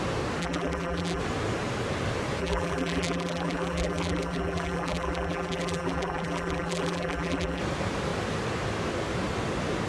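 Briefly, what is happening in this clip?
Mountain stream rushing over rocks and a small waterfall: a steady, even rush of water.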